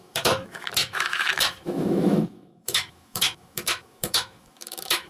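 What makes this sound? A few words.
magnet balls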